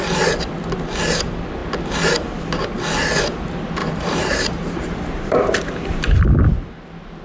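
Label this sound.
file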